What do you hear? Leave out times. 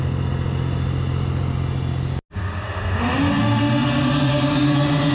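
Snocross racing snowmobile engines running, in three short stretches split by two abrupt cuts.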